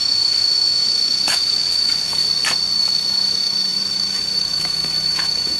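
Insects trilling steadily on one unbroken high note, with a couple of faint clicks.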